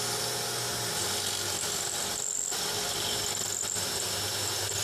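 Cordless drill boring into chimney brick, running steadily and surging louder briefly twice near the middle.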